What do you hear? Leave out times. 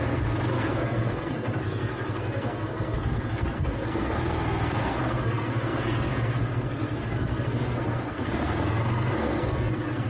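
Motorcycle engine running at low speed through the whole stretch, its low hum swelling and easing as the throttle is opened and closed.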